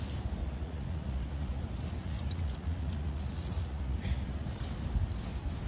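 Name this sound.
wind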